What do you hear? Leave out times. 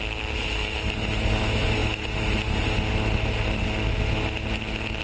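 Mazda two-rotor rotary aircraft engine and propeller at takeoff power, run without turbo boost.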